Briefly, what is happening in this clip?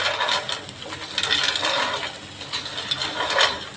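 Spoon stirring uncooked fusilli with chicken pieces in a pot: the hard, dry pasta rattles and scrapes against the pot in repeated strokes.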